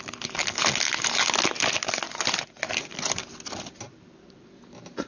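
Foil wrapper of a Topps WWE Raw trading-card pack being torn open and crinkled by hand, a dense crackling that stops about three and a half seconds in.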